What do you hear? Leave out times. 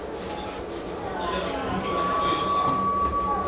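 Inside the driving cab of an EMU800 electric multiple unit moving slowly: indistinct voices over a steady low hum.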